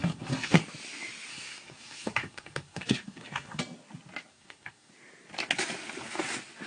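A cat scuffling and batting at a toy on the floor: irregular scratchy rustling and light knocks, in two busier spells, near the start and again about six seconds in.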